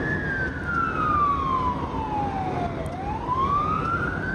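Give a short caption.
Emergency vehicle siren on a slow wail.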